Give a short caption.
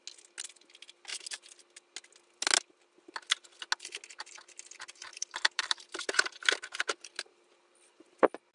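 Small objects and plastic storage bins being handled and put away.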